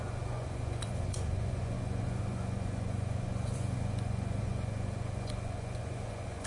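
Steady low hum of a computer fan, with a few faint, scattered keystroke clicks as code is typed.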